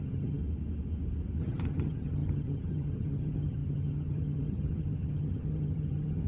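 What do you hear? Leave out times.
Scania Irizar Intercentury 12.32 bus engine running at a steady cruise, heard from inside the passenger cabin as a deep, even drone with road rumble.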